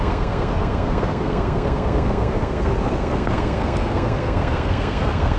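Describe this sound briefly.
Steady rain falling, an even continuous hiss.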